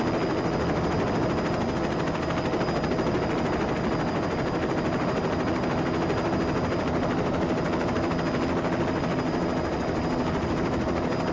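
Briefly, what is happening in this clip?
A diesel vehicle engine droning steadily at a constant speed, with a thin steady high whine above it.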